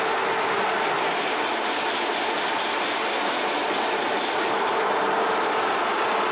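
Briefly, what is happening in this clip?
TOS H-80 horizontal boring machine running as its rotary table turns: a steady mechanical whir from its drives and gearing, with a faint steady whine.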